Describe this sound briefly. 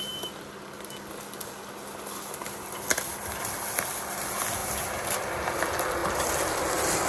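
Jeep Wrangler driving slowly along a dirt forest trail toward and past the listener, its engine running and its tyres rolling over dirt and leaf litter. The sound grows steadily louder as it nears.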